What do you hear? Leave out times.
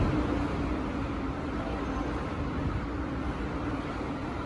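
Electric train running through the station at speed without stopping: loud wheel-on-rail rumble and rushing noise that swells and eases a few times.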